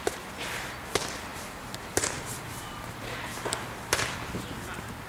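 Boxing gloves smacking focus mitts during pad work: about five sharp, separate smacks at an uneven pace.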